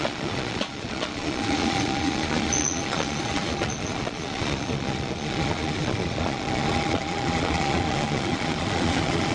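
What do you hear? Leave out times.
Two Class 50 diesel locomotives, each with an English Electric 16CSVT engine, hauling a train, heard close alongside from the train: a steady engine drone with a thin steady whine, the sound that gives the class its "Hoover" nickname, over wheels clicking on the rail joints.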